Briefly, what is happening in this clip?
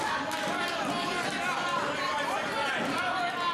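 Referee's whistle.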